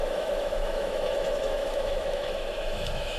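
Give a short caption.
Muffled underwater noise heard through a GoPro's waterproof housing.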